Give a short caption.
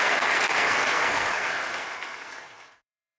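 Audience applauding.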